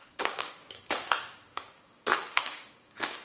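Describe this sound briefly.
Sneakers stomping on and crushing the broken pieces of model train houses: a rapid series of sharp cracks and crunches.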